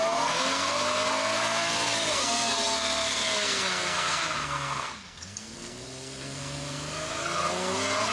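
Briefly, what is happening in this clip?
Fifth-generation Chevrolet Camaro doing a burnout.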